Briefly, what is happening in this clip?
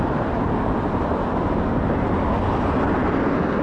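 Steady wind rushing over the microphone, with road noise from riding a folding e-bike.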